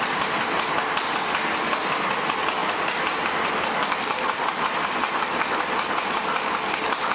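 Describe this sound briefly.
Automatic high-speed paper bag making machine running: a steady, dense mechanical clatter of rapid strokes that holds an even level throughout.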